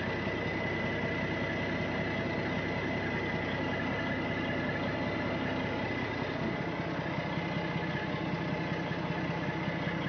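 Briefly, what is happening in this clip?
Semi truck's diesel engine idling steadily, with a constant high whine over the engine's low running.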